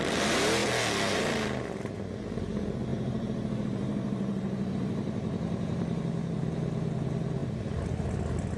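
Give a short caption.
Chevrolet Avalanche 2500's 8.1-litre (496 cubic inch) Vortec V8, fitted with aftermarket cylinder heads and camshaft, idling through its exhaust.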